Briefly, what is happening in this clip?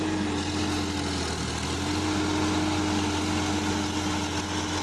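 Sonalika tractor's diesel engine running steadily, its pitch holding nearly level with only small dips.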